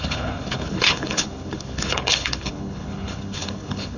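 A sheet of origami paper faintly rustling and crinkling as it is folded and creased by hand on a table. There is a short crinkle about a second in and a few more a little after two seconds.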